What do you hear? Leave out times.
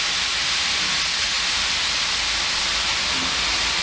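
Steady hiss of steam from the Victorian Railways R class steam locomotives at the head of the train.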